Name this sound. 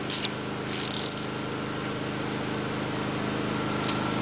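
ratchet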